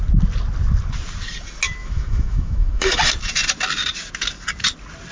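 Light clicks, clinks and rustling of small objects being handled: a sharp click about one and a half seconds in, a busier stretch of rustling and clicks around the middle, and another knock near the end.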